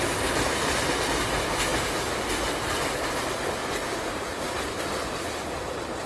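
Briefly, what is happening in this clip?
Freight train wagons rolling over a curved concrete viaduct: a steady rolling clatter of wheels on rail with some wheel squeal on the curve.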